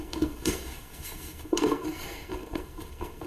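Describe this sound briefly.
Small clicks and scrapes of a hand screwdriver turning the bottom-cover screws of an Intel NUC mini PC.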